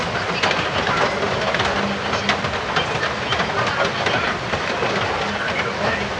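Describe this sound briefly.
Steady hiss of heavy rain, with a few sharp clicks and taps scattered through it.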